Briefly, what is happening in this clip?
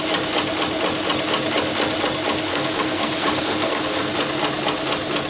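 Hightex industrial programmable pattern sewing machine stitching heavy leather at speed: a fast, even needle clatter over a steady motor hum.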